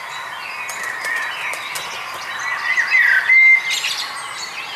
tondatei.de: nonnenhorn, morgenstimmung, vögel